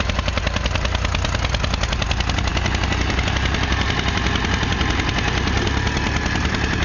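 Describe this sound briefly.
Mahindra Airflow tractor's diesel engine running steadily under load with a rapid, even exhaust beat as it pulls a nine-tyne cultivator through the soil.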